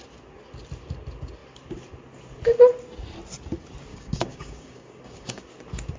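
A hand rustles and scratches against a cardboard box while stroking a cat inside it: faint scuffing with a few sharp clicks. About two and a half seconds in there is one short, voice-like call.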